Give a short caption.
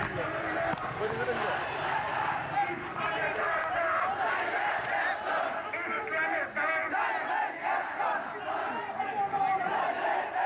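A large marching crowd of men, many voices raised together without a break, as in a street procession calling out slogans.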